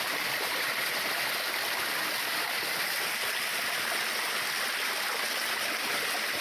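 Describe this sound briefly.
Small waterfall splashing down a rock face: a steady, hissing rush of falling water that does not change.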